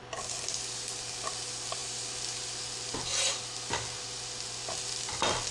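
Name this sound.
frying onion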